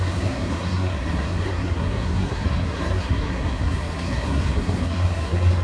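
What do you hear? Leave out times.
Freight train's hopper cars rolling past close by: a loud, steady rumble of steel wheels on rail with some clickety-clack.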